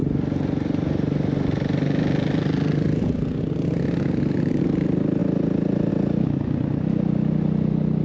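2019 KTM 450 four-stroke dirt bike engine running under way, with a rushing noise of wind and tyres on gravel. The engine note changes about six and a half seconds in.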